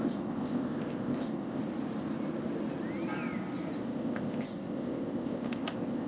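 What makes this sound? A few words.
chirp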